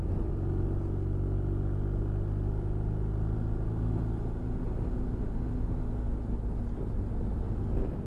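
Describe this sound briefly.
Motorcycle engine running steadily at road speed, a low hum under the rush of wind and road noise.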